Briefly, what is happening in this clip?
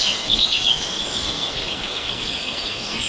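Songbirds singing in a leafy spring forest.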